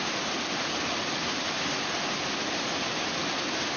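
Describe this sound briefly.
A waterfall on a river rushing steadily and loudly, with no break or change.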